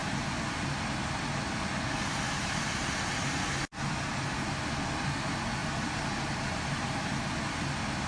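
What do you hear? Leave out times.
Steady rushing noise of soup cooking over a lit gas burner, with a faint low hum.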